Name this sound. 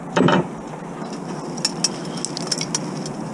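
hammer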